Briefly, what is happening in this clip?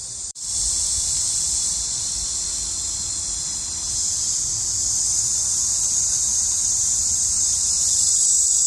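Cicada chorus shrilling steadily at a high pitch.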